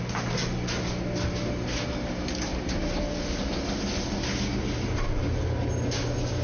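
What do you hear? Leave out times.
Passenger elevator running as the car travels: a steady low hum, with scattered clicks and knocks over it.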